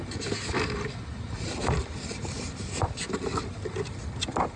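Light handling noise in a kayak: three sharp clicks or knocks, irregularly spaced, the loudest near the end, over faint rustling.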